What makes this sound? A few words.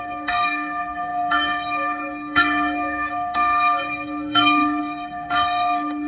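church bell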